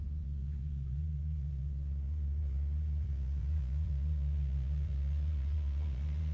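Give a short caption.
A 2010 Infiniti G37 coupe's 3.7-litre V6 idling through a catless exhaust and cold air intake: a steady low drone.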